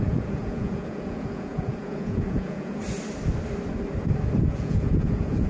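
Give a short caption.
A low, uneven rumble with no speech.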